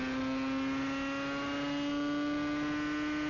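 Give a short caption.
Nitro (glow) engine of an RC helicopter running loud.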